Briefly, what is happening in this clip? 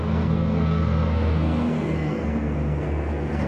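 A diesel locomotive's engine runs and grows louder as it hauls loaded lumber cars over a grade crossing.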